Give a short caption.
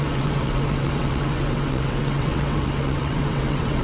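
Helicopter in flight: a loud, steady engine and rotor drone with a strong low hum, unchanging throughout.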